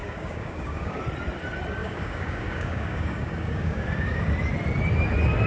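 EasyJet airliner's jet engines spooling up for takeoff: a whine rising steadily in pitch over a deepening rumble, growing louder.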